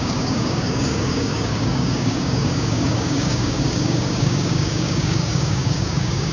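Steady low background rumble, with a couple of faint high chirps about a second and two and a half seconds in.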